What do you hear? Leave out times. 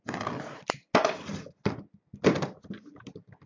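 Hands working a metal aluminium briefcase-style card box.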